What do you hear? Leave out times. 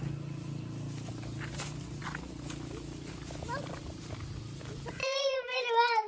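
A steady low hum fills most of the stretch.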